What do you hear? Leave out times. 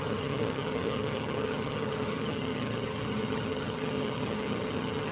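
Small outboard motor pushing a Catalina 22 sailboat along at a steady speed, with an even, unchanging hum.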